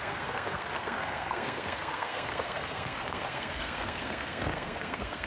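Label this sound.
stream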